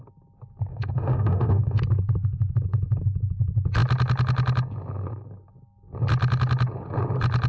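Paintball markers firing in rapid strings of about a dozen shots a second, several bursts with short pauses between, the loudest three in the second half. A steady low hum runs underneath.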